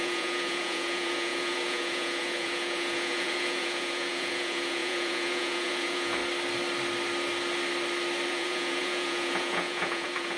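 Countertop blender running loud and steady, blending frozen banana and pineapple chunks with coconut water into a thick smoothie, with a constant motor hum.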